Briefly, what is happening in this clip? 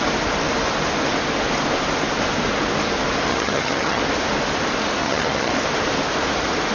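Heavy rain falling steadily, an even dense hiss with a few faint drop ticks.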